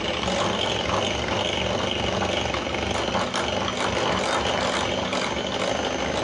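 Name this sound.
hand mixer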